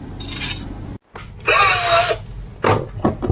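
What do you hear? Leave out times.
Cordless power drill: a short whine from a quick trigger pull, clicks of drill bits being handled.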